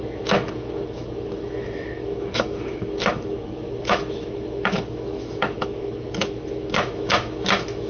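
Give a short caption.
Chef's knife chopping a jalapeño pepper on a plastic cutting board.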